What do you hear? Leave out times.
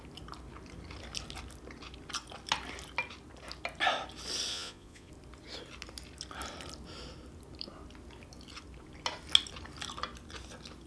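Close-up chewing and wet mouth sounds of a person eating spicy stir-fried octopus with rice. Wooden chopsticks and a spoon click and scrape now and then against the bowl.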